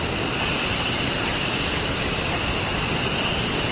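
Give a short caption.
A steady, high insect chorus trills over a background hiss.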